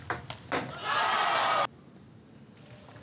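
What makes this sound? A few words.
table tennis ball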